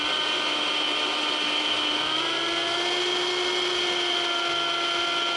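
Vitamix E320 Explorian blender's 2.2 horsepower motor running at high speed, blending a strawberry smoothie in the personal cup. It is a steady, way loud whine whose pitch steps up slightly about two and a half seconds in.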